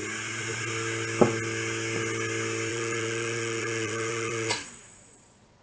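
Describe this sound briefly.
A relay clicks shut and a small 6 V DC motor driving a plastic fan propeller spins up with a rising whine.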